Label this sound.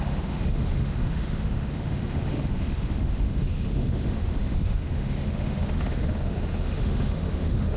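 helicopter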